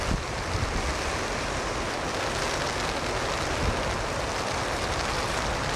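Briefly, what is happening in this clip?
Strong wind buffeting the microphone in gusts, over the steady roar of heavy surf breaking in a storm.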